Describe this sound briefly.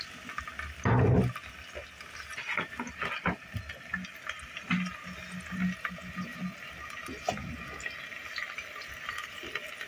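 A wooden spoon stirring and scraping chopped tomatoes in a metal pot, with irregular knocks against the pot over a steady frying sizzle. The stirring gets busier.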